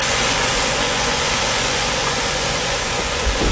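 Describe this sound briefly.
Mustard-marinated flank steak sizzling on the grate of a charcoal grill, directly over hot coals.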